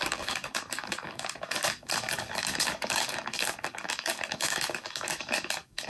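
Sealed plastic blind-bag packaging crinkling and crackling in the hands as the small plush toy inside is squeezed and felt through it, in a quick irregular run of small crackles.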